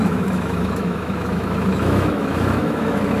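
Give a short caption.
Swaraj 963 FE tractor's diesel engine running steadily under load as it pulls a mouldboard plough through the soil.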